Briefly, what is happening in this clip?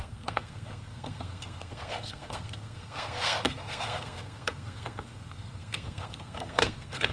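Plastic bottom cover of an Alienware 17 R4 laptop being pried off the palm rest with a pry tool.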